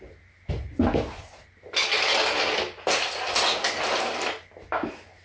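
A knock on a wooden floor about a second in, then scraping and rustling as a child handles wooden chain-reaction track pieces and shuffles across a laminate floor.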